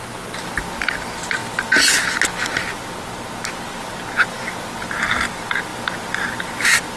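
Handling noise of a camera being moved and set in place over a workbench: a scattered series of sharp clicks and knocks with a few short rustles, the loudest knock about two and a half seconds in.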